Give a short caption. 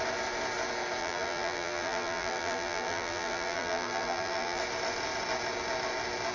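Violet ray high-frequency electrotherapy machine running, its glowing glass electrode and coil giving a steady electrical buzz.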